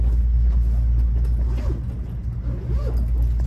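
Steady low room hum, with a couple of faint, brief pitched sounds in the middle.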